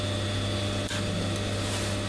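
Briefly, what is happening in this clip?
Scattered light clicks and taps of scissors and fleece fabric being handled on a sewing table.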